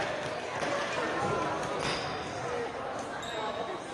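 Badminton gym sound: scattered sharp hits of rackets on shuttlecocks, the loudest a single crack about two seconds in, over a murmur of voices in a large, echoing hall.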